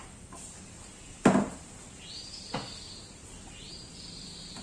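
Fishing-rod shipping package being handled and opened, with a loud knock or scrape about one and a half seconds in and a shorter sweeping scrape shortly after. A high call that rises and then holds repeats every second or two in the background.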